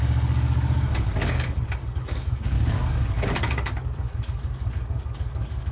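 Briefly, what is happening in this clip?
Utility vehicle's engine running steadily as it drives over a farm track, with occasional knocks and rattles from the load in the bed.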